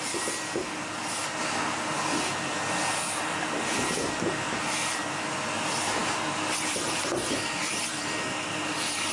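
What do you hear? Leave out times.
Household vacuum cleaner running with a steady motor whine, broken by scattered knocks and bumps.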